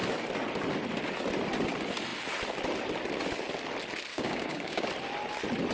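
Fireworks going off at ground level in a malfunctioning display: a loud, dense, continuous crackle of many small bangs, with a brief dip about two-thirds of the way through.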